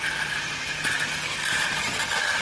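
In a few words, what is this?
robot motor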